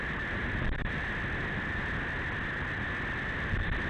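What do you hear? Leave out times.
Steady rush of motorcycle engine and wind noise picked up by a camera on the moving bike.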